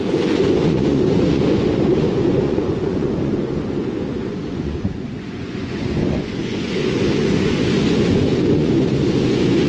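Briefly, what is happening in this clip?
Sea waves breaking on a beach of large rounded pebbles.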